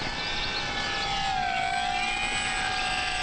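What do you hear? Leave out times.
Electric motor and propeller of an RC warbird whining at low throttle on landing approach.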